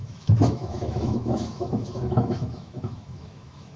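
Kitchen handling noise while vegetables are gathered for a salad: a sharp knock about half a second in, then a couple of seconds of rustling and rummaging that fades out.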